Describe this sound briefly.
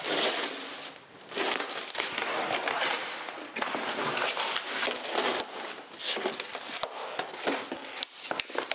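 Old aircraft fabric covering being peeled and torn off a wooden biplane wing, pulling free where it was glued with Poly-Fiber adhesive.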